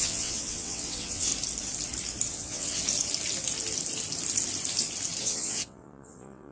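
Banana rolls deep-frying in hot oil in an iron kadai, a dense steady sizzle and crackle. It cuts off suddenly about six seconds in.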